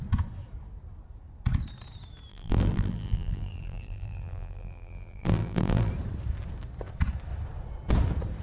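Aerial firework shells bursting: about six booms at irregular intervals, the loudest about two and a half seconds in and again near the end, with a quick pair just past the middle. A faint thin whistle slowly falls in pitch between the booms.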